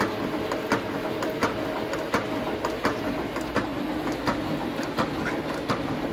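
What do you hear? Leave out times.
Fellows Type 6A gear shaper running under power: a steady mechanical running sound from its drive and gear train.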